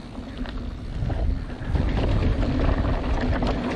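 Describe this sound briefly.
Mountain bike descending a dry dirt trail: wind rushing over the camera's microphone, tyres on loose dirt and rock, and the bike rattling continuously over bumps.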